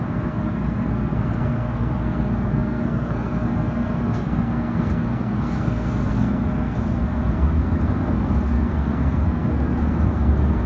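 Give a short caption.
MTR M-Train electric multiple unit pulling out of a station, heard from inside a carriage. A low rumble builds.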